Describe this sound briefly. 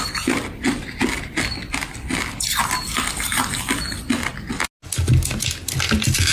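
Ice being bitten and crunched in the mouth: fast, irregular runs of sharp cracks and crunches.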